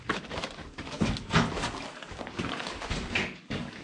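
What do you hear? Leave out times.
Footsteps and scrambling over rock in a mine passage: a steady run of irregular scuffs and knocks.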